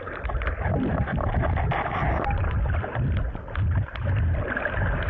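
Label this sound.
underwater water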